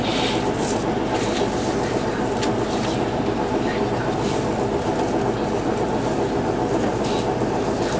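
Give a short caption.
Diesel engine of a Hino Blue Ribbon II city bus idling, a steady hum heard from inside the cabin while the bus stands still. A few brief hissy sounds come at irregular moments.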